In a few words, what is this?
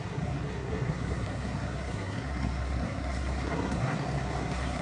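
car engine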